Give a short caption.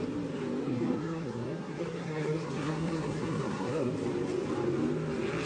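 Dirt-track race car engines running at speed around the oval, their pitch wavering up and down continuously as the cars circle.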